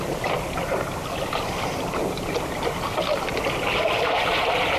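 Water splashing and churning as a hooked tarpon of about 130 pounds thrashes at the boat's side while it is brought in for the gaff. The splashing grows louder about four seconds in.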